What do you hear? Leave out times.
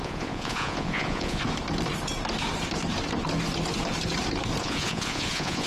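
Tornado wind blowing hard around a house, with a constant, irregular clatter of flying debris striking the window and walls.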